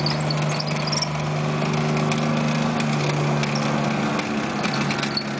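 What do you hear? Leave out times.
FV432 armoured personnel carrier's engine running under way, its note stepping up and down as the revs change.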